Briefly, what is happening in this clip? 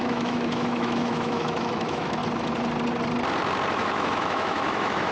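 Vintage tractor engines running steadily under load while pulling ploughs through the soil.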